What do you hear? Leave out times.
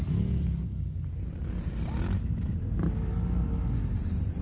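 Polaris RZR turbo side-by-side engine driven hard on sand.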